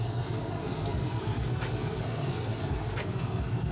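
Pink noise playing steadily through studio monitors as a test signal for measuring the room's response, with a couple of faint clicks.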